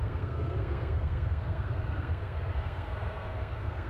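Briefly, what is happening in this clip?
Jet airliner engine noise: a steady deep rumble with a faint whine, slowly fading.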